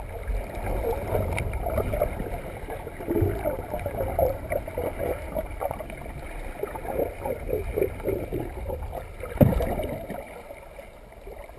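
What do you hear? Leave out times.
Muffled water sloshing and gurgling around an underwater GoPro's housing as it moves through the sea.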